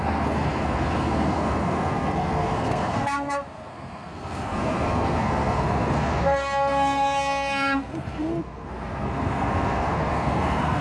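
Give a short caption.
Heavy trucks of a convoy passing close by on a motorway, a steady rush of engine and tyre noise.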